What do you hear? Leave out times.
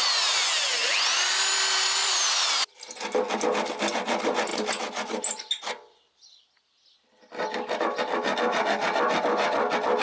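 An electric drill boring into a wooden board.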